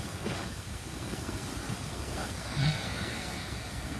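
A person's faint breathing through the nose, slow inhales and exhales while moving through yoga hip circles on hands and knees, with one short soft low sound near three seconds in, against quiet room tone.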